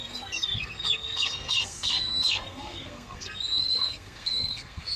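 Owl chicks giving high-pitched begging calls while being hand-fed: thin whistling squeaks throughout, with a run of sharp, loud chirps about a second in.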